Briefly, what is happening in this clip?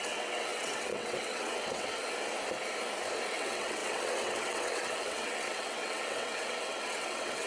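Handheld electric mixer running steadily, its beaters whisking egg yolks and a whole egg in a stainless steel bowl.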